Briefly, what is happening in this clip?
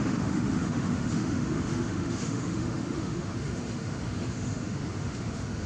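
A road vehicle passing by.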